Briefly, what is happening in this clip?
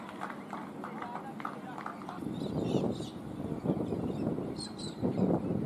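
Scattered voices of players and onlookers around an outdoor cricket ground between deliveries.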